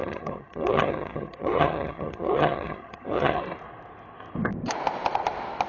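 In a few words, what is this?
footsteps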